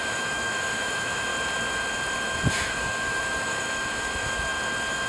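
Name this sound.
air blower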